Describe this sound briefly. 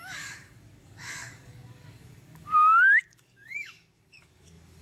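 Indian ringneck parakeets calling and chattering: rapid runs of sharp chirps and several rising whistles.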